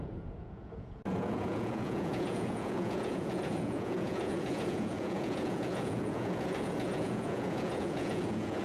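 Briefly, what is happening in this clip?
Electric commuter train running past on curved track, its wheels clicking rhythmically over the rail joints.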